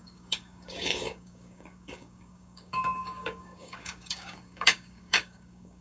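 Chopsticks and a spoon clicking and scraping against ceramic bowls in a string of irregular taps, with eating noises in between. About two and a half seconds in, one tap leaves a short ringing note.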